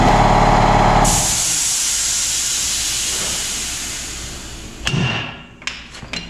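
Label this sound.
machine motor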